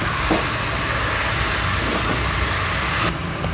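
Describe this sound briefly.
Raw chicken pieces sizzling in hot oil in a kadai while being stirred with a metal spatula, which scrapes and clicks against the pan a few times.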